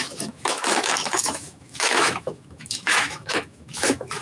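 Protective foam and plastic packing wrap being pulled off an e-bike, rustling and crinkling in irregular bursts.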